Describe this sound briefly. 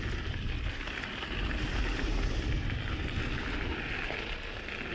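Mountain bike riding down a trail, heard through a chest-mounted GoPro: tyres rolling over the dirt and wind rushing over the microphone.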